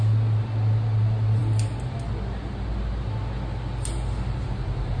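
Barber's scissors snipping hair over a comb, a few sharp, sparse snips, over a steady low hum that shifts lower about two seconds in.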